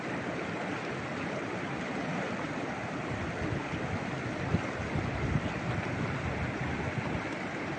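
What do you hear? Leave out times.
Steady rush of a rocky river running over shallow rapids.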